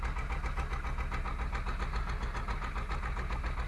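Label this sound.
boat engine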